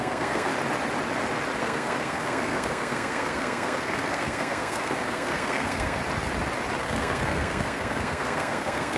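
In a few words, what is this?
rain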